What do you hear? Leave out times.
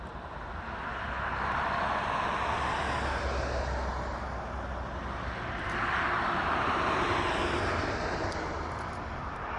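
Airbus A320 jet engines heard through a landing: the aircraft on approach, touching down and rolling out along the runway.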